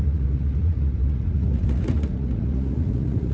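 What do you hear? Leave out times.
Scania Irizar Intercentury 12.32 coach's diesel engine and running gear heard from inside the passenger cabin while driving, a steady low drone.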